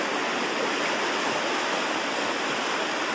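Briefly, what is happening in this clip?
Ocean surf washing in over a rocky shoreline: a steady rush of water noise with no distinct breaks.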